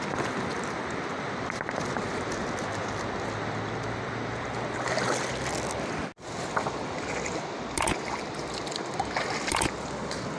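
Steady rushing of a river or stream, with scattered clicks of sandalled footsteps on river stones. Two sharp loud knocks stand out, one about two-thirds of the way in and another about two seconds later.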